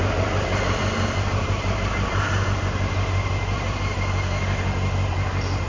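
Honda CBF600's inline-four engine running steadily at low revs as the motorcycle rolls slowly along.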